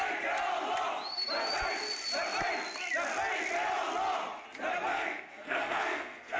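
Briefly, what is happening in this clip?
Large crowd of protesters shouting and chanting slogans together, loud and continuous.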